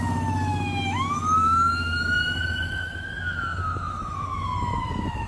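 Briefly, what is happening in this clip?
Fire truck's mechanical siren winding up and coasting down in slow rising and falling wails.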